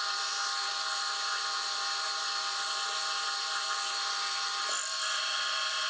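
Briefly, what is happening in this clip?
Milling machine spindle running an end mill, giving a steady whine made of several constant tones.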